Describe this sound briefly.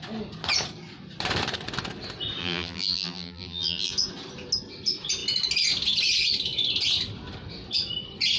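Lovebirds chirping in rapid high-pitched clusters, with wings flapping and many short sharp clicks.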